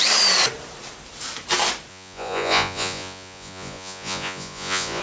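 Small electric die grinder with a mounted grinding stone run briefly against a sprocket in a vise, easing the outer rim where the chain catches. Its whine falls away within about half a second. Scattered clinks and knocks of metal parts being handled follow.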